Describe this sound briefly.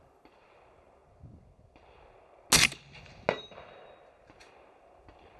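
Four shots from a Wilson Combat Super Sniper rifle in 6.5 Creedmoor fitted with a Dead Air Sandman L suppressor.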